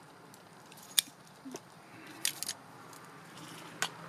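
A few scattered sharp clicks and knocks from handling a ratcheting PVC pipe cutter and cut lengths of half-inch PVC pipe on concrete. There is a single click about a second in, a quick group of clicks about halfway, and one more near the end as the cutter's jaws are opened.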